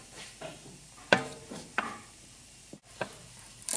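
Small metal clicks and clinks of a grease fitting being threaded into a new lower ball joint with a small wrench: a few sharp ticks, roughly a second apart. A brief scrape comes near the end.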